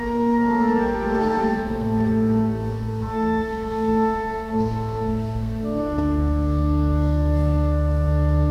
03 Antonio Vivaldi_ Adagio in D mol (Arranged for organ by J.S. Bach)